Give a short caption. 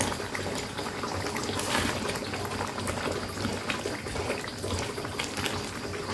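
Mushroom rendang bubbling and spattering as it simmers and reduces in a wok, stirred with a spatula.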